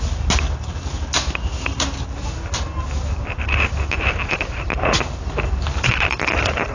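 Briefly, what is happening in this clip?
A hoe chopping into loose soil and flinging it aside, with irregular repeated strikes and scrapes.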